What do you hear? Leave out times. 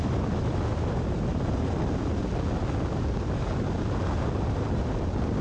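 Steady wind noise on the microphone mixed with the tyre and road noise of a car cruising at about 100 km/h in strong wind. It is an even, low-heavy rush with no changes.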